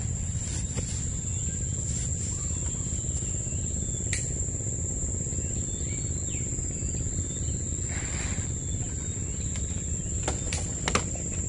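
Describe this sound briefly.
An insect trilling in one steady, unbroken high tone over a low background rumble, with a few sharp clicks scattered through.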